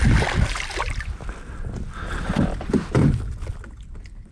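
Spinning reel being cranked for about a second as a crappie is reeled in. It is followed by two thumps about half a second apart as the fish is swung aboard and handled against the kayak.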